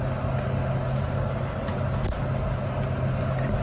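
Steady low hum with a faint haze of kitchen noise, and a light click about halfway as a metal spoon touches the pot while a thick coconut-milk duck stew is stirred.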